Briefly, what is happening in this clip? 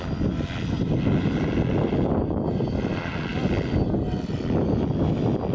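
Align T-Rex 550 Pro radio-controlled helicopter flying aerobatic manoeuvres, its rotor blades whirring in a sound that swells and fades as it turns.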